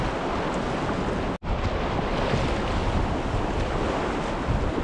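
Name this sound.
river rapids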